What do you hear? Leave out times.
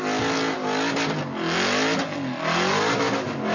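V8 Holden Commodore doing a burnout: the engine held at high revs, pitch surging up and down, with tyre noise from the spinning rear wheels.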